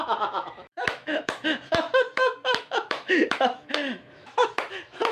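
A man laughing hard in rapid, repeated bursts, with a few sharp hand claps mixed in.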